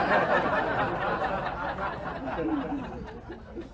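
A crowd of people laughing and chattering all at once, loudest at the start and dying away before cutting off abruptly.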